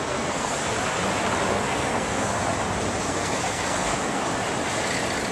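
Steady outdoor street ambience: a continuous wash of traffic noise with wind on the microphone.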